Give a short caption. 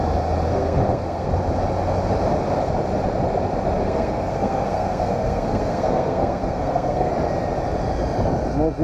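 Motorcycle engine running under way, its note stepping up and down as it accelerates and shifts through the gears, with a steady rush of wind and road noise over it.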